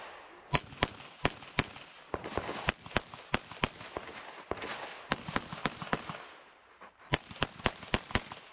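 Handgun fired in quick pairs and strings of shots during a practical-shooting stage, with short pauses between strings as the shooter moves; each shot has a short echo.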